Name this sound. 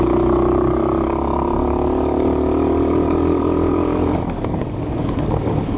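vehicle engine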